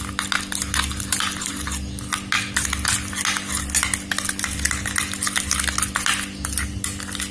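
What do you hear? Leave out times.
Steel spoon stirring a thick paste of fuller's earth, turmeric and curd in a small steel bowl: quick, irregular metal clinks and scrapes against the bowl.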